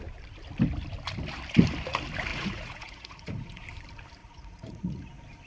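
Knocks and thumps on a wooden boat's hull as a man climbs aboard from the water, with water splashing and trickling around it. The loudest thumps come about a half and one and a half seconds in, with another near the end.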